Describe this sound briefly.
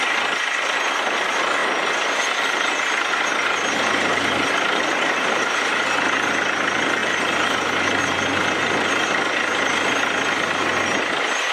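Truck-mounted borewell drilling rig drilling with compressed air: the steady, loud noise of the down-the-hole hammer, compressor and engine, with air blasting water and rock cuttings out of the bore.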